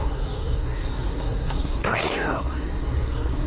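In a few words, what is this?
cricket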